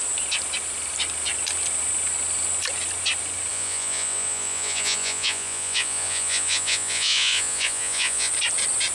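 Small plop of a baited hook and float dropping into still swamp water right at the start, followed by a steady high-pitched insect drone with scattered faint ticks.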